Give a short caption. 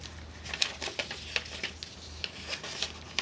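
A sheet of printing paper being folded and creased by hand on a table: rustling, with scattered sharp crinkles and taps as the fold is pressed flat. A steady low hum sits underneath.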